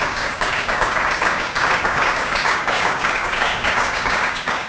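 Audience applauding: many hands clapping together in a steady patter that fades out near the end.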